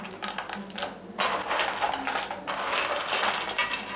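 Dry soya chunks rattling and rustling against a steel plate as a hand scoops them up and tips them into a steel pot, in several clattering rushes.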